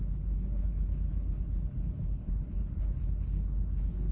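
Passenger ferry's engines running, a steady low rumble heard from on board.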